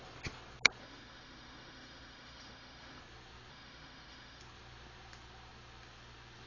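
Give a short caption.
Budgerigars fluttering and scrabbling in a wire cage.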